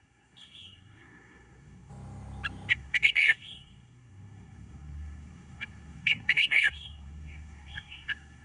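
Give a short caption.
Red-whiskered bulbul singing.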